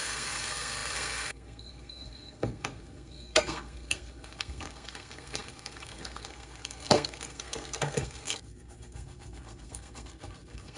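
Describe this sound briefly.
Food sizzling steadily in a frying pan on an induction hob.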